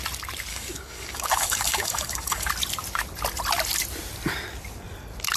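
A shard of old pottery being swished and rinsed by hand in shallow river water: irregular splashing and trickling, with one sharper splash near the end.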